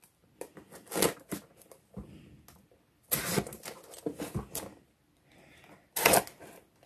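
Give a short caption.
A cardboard shipping box being opened by hand.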